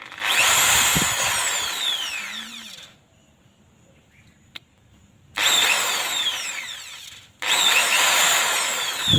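Ingco 600 W corded impact drill running free with no load: three trigger pulls, each a sudden burst of motor whine that winds down in a falling whine as the trigger is let go.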